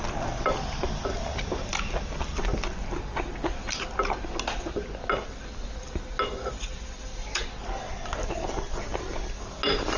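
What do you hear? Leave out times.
Close-up eating sounds: chewing and crunching mouthfuls of rice with stir-fried pickled greens, bamboo shoots and diced cured pork, with many short clicks of wooden chopsticks against a porcelain rice bowl.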